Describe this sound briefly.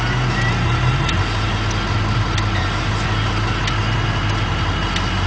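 Snow plow train's locomotive engine running steadily with a low drone, with faint clicks and rattles now and then.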